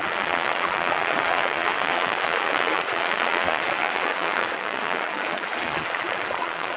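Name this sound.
river rapids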